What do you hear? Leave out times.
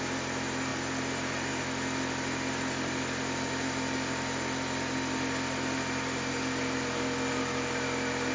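A steady suction hiss as old gear oil is drawn out of the differential housing.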